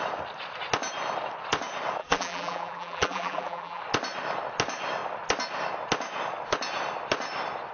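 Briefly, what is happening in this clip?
A pistol firing .45 ACP rounds, shot after shot.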